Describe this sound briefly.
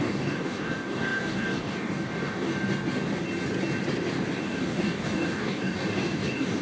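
Iron ore train rolling slowly past, its cars' wheels clicking over the rail joints, with a thin steady high whine throughout.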